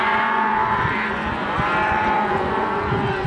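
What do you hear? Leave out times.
A herd of beef cows and calves bawling and mooing, many calls overlapping one another without a break, as the herd is driven on the move.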